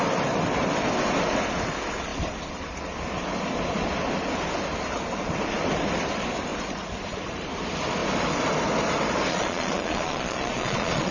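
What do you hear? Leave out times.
Small lake waves breaking and washing over a rocky, pebbly shore.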